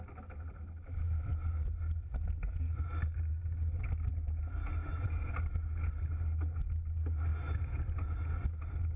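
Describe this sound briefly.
Wind buffeting the camera microphone and water rushing along the hull of an Alberg 30 sailboat heeled under sail.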